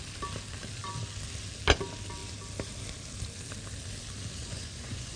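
Onion, garlic, green pepper, cashews and raisins sizzling steadily in butter in a heavy pot as fresh mint is tipped in and stirred with a wooden spatula. One sharp knock about one and a half seconds in, with a few faint ticks.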